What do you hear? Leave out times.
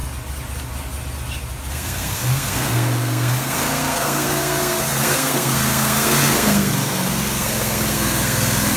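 LS 408 stroker V8 with an Edelbrock Super Victor single-plane intake, run on an engine dyno. It idles.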